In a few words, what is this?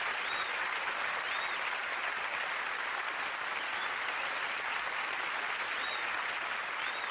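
applause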